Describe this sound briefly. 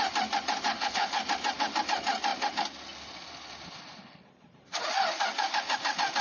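A car's starter motor cranking the engine in two long tries.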